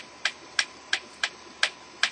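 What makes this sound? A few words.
radio tuning knob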